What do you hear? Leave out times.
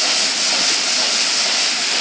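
BOPP adhesive tape jumbo roll slitting machine running: a loud, steady hiss of the tape film unwinding, being slit and rewound onto cores.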